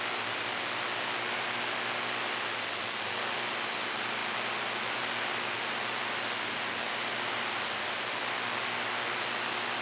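Steady hiss of an open CB radio channel through the receiver's speaker, with the noise limiter and noise blanker switched off, and a faint low hum underneath; no station comes through clearly.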